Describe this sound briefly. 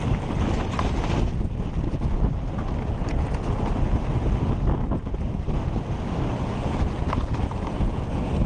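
Heavy wind buffeting the microphone of a helmet-mounted camera on a fast downhill mountain-bike descent. Under it is a steady rumble of the tyres and the bike rattling over rocky and grassy ground.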